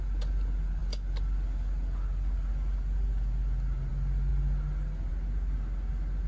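BMW E93's engine idling steadily, heard from inside the cabin, with a few sharp clicks about half a second in.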